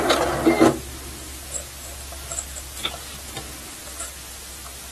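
Sewing machine stitching through crochet and fabric for about a second, then stopping. Afterwards only a few faint clicks of the work being handled sound over a low steady hum.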